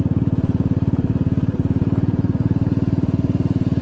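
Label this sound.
motorcycle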